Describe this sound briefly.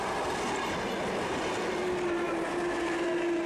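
ER2T electric multiple unit approaching and slowing into a stop: rolling noise with wheels clattering over rail joints builds up, joined by a whine that falls in pitch as the train slows.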